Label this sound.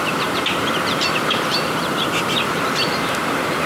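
birds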